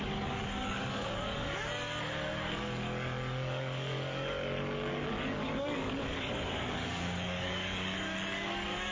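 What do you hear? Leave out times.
Several GT race cars' engines running hard as they pass in turn, their overlapping notes rising and falling in pitch.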